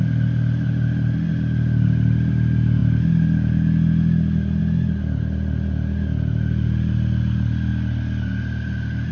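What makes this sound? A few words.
motorcycle engine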